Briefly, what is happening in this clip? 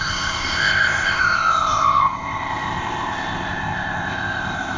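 Several fire-truck sirens sounding at once as the engines pass.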